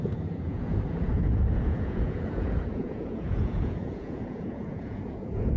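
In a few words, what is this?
wind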